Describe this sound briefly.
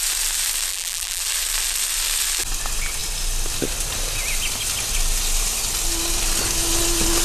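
Meat frying in oil in a pan on a Hobo wood stove, a steady sizzling hiss.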